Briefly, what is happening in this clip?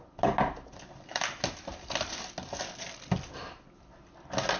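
A 2019 Topps Finest cardboard box and its packs being opened and handled: irregular tearing and crinkling of packaging, with scattered sharp clicks and knocks.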